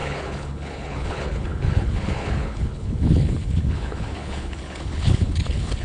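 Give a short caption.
Wind buffeting the microphone of a camera skiing down a slope.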